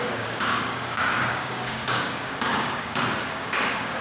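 A football being juggled and played with bare feet: about six sharp slaps of foot on ball, spaced roughly half a second to a second apart, each with a short echo.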